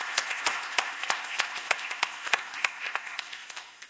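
Audience applauding, with one close clapper's sharp claps standing out about three times a second; the applause dies away near the end.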